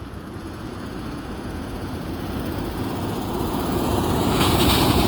Sound effects > Vehicles
A car passing by in Hervanta, Tampere. Recorded with Samsung phone.
car, engine, vehicle